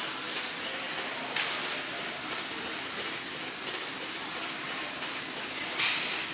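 Steady gym machine noise, a constant whir and hiss of running treadmills and ventilation, with a few brief louder hissing sounds; it cuts off suddenly near the end.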